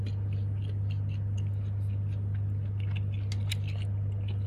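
A fork working the fried prawn fritters and loh bak in their paper and plastic wrapping makes light, irregular clicks and ticks, several a second. Under it runs a steady low hum.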